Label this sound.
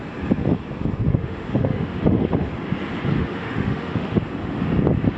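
jet engine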